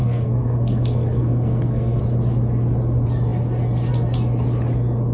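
Steady low hum of an indoor room, with a few faint light clicks and rustles.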